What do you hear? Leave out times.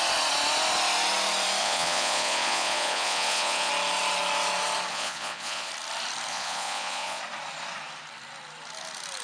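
Several demolition derby cars' engines revving hard and running at high revs.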